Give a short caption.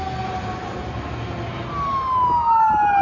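Fire apparatus sirens.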